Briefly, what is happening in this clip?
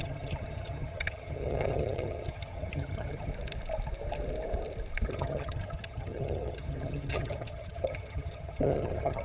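Underwater sound heard through a GoPro's waterproof housing.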